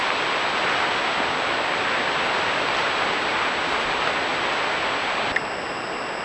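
Steady hiss of outdoor background picked up by a trail camera's microphone, with no animal calls. A single click comes near the end, after which the hiss is slightly quieter.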